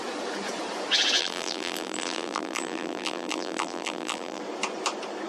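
Great tit hammering a seed against a branch with its bill: a run of sharp taps, about two to three a second, preceded a second in by a short buzzy rattle.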